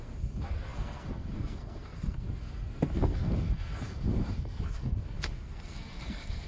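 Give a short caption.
Wind noise on the microphone and water lapping against a kayak's hull, with scattered small knocks and clicks.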